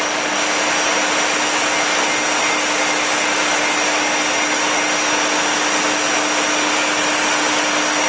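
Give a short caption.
Household vacuum cleaner running steadily while a Labrador is hoovered: a constant hum under an even hiss.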